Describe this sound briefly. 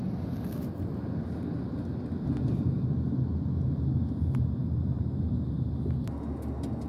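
Steady low rumble of engine and road noise heard from inside a moving vehicle, swelling a little now and then.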